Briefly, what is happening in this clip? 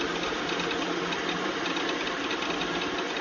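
Disneyland Railroad steam train heard from on board at a station stop: a steady mechanical running and rattling noise over a low hum.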